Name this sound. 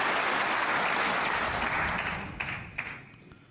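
audience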